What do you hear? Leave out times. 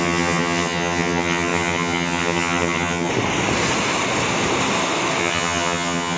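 Ocean surf washing up the sand and around shoreline rocks close by: a steady rushing of breaking whitewater.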